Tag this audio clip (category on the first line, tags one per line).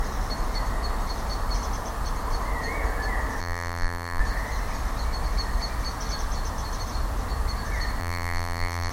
Soundscapes > Nature
raspberry-pi
field-recording
meadow
nature
soundscape
natural-soundscape
phenological-recording
alice-holt-forest